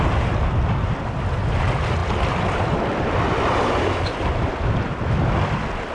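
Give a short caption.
Wind buffeting the microphone over the wash of choppy sea waves, with swells of splashing now and then.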